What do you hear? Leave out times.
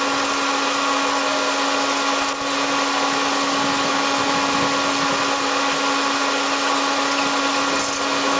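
Steady electric motor hum running throughout.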